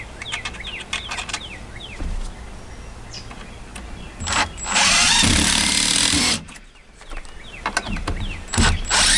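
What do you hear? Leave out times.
Power drill driving Camo hidden-fastener screws at an angle into the edge of a composite deck board through the jig.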